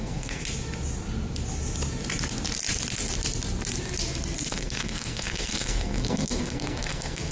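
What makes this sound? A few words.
plastic packaging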